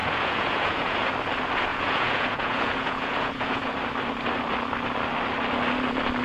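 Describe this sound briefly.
On-board sound of an off-road motorcycle riding a dirt track: the engine runs at a fairly steady speed under a loud, even rush of wind and tyre noise.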